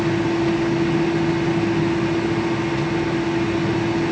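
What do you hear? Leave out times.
Steady jet airliner cabin noise while holding on the ground: idling engines and air-conditioning hiss with a steady low hum.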